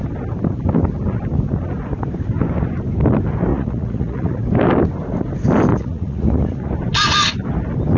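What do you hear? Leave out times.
Wind buffeting the camera microphone during a paraglider flight.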